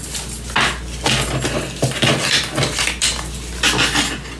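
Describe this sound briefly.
Colored paper cards being shuffled and laid out by hand on a table.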